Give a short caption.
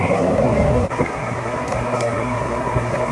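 A steady low mechanical hum made of several fixed tones, like an idling motor or running machine.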